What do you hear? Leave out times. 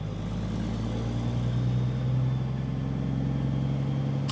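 Diesel engine of a Peterbilt 389 semi truck, heard from inside the cab, pulling up through the gears.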